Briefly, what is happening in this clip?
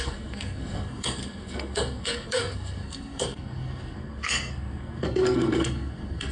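A metal ladle clinking and scraping against the inside of a pressure cooker as greens are stirred in water, with irregular sharp knocks.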